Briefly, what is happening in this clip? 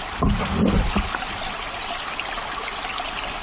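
Water noise picked up by a submerged underwater camera.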